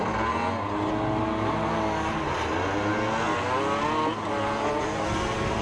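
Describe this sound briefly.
50cc two-stroke dirt bike engines revving on the move, the pitch climbing and dropping back again and again.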